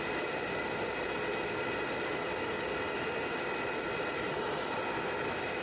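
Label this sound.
hair dryer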